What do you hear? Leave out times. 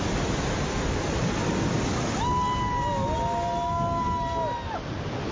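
Whitewater river rushing around a raft, with wind buffeting the microphone.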